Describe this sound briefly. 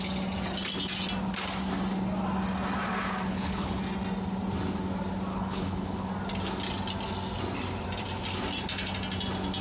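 CNC 3D wire bending machine running as it forms car seat spring wire: a steady electric hum under irregular metallic clicks and clanks.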